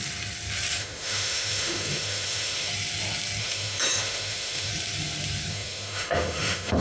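Oil and ghee sizzling steadily under sweet potatoes roasting on a hot iron tawa, with a short tap of a knife on the pan about three and a half seconds in. Near the end a pressure cooker is set down over them as a cover, with two metal knocks.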